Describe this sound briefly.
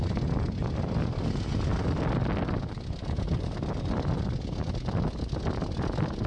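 Steady engine and road rumble of a vehicle driving along a winding road, with wind buffeting the phone's microphone.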